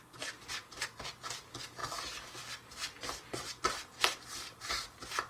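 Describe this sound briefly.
Fingertips rubbing and pinching dry, crumbly sugar cookie mix in a small mixing bowl.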